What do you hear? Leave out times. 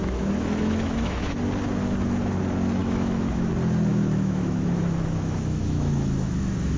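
Yamaha NMAX 155 scooter's single-cylinder engine running on the move, its pitch rising and falling with the throttle, with wind rushing over the helmet-mounted microphone.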